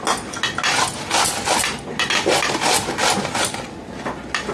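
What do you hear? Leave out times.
Cucumber being grated on a round stainless-steel grater over a steel plate.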